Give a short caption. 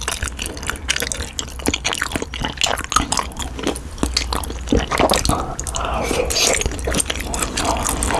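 Close-miked chewing of budaejjigae, with wet, chewy mouth sounds and bites of noodles, sausage and ham. Many short sharp smacks and clicks.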